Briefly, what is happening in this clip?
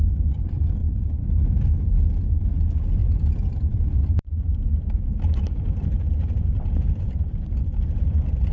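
Steady low rumble of a pickup truck driving, with engine and road noise heard from inside the cab.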